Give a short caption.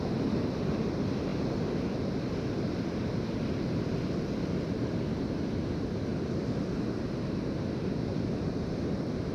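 Steady wind rumble on the microphone over the continuous wash of surf on a sea beach.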